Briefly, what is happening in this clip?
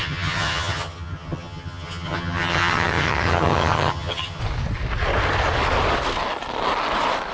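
Skis scraping and skidding over icy, hard-packed snow in repeated surges, one with each turn. A steady low rumble of wind buffets the camera microphone throughout.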